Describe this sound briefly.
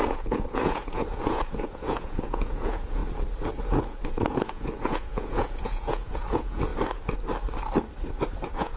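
Close-miked biting and chewing of refrozen ice chunks: dense, rapid crunching and crackling.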